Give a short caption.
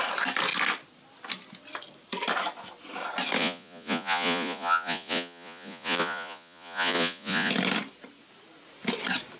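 Tech Deck fingerboard clacking on a wooden tabletop during tricks: irregular sharp clacks and taps of the board landing and popping.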